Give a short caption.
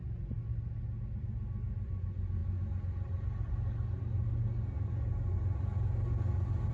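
Diesel freight locomotives, a GE ES44AC leading a GE AC44C6M, approaching with a low rumble that grows steadily louder.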